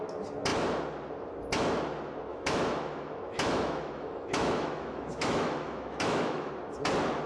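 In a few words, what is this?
pistol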